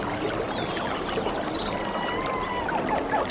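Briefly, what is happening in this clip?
Steady running-water ambience, like a trickling stream, with many short chirping calls scattered through it.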